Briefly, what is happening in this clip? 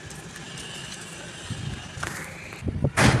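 Sharp metallic clicks and knocks from hand-work on a truck's lift-axle spring shackle bolt and nut.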